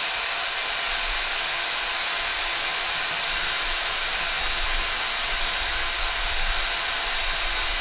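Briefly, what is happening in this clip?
Power drill running steadily as it stirs epoxy resin in a plastic cup: a steady hiss with a thin high whine, its loudness rising and falling unevenly.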